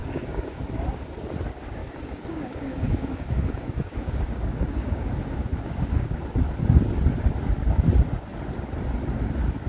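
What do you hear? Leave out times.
Gusty wind rumbling on the microphone, rising and falling unevenly.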